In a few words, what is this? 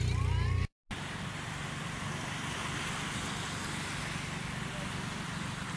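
engine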